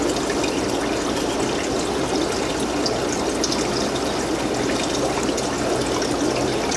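Water from a baby brine shrimp hatchery draining steadily through a thin tube into a small plastic cup, collecting the hatched shrimp.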